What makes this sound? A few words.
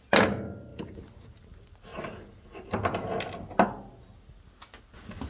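metal file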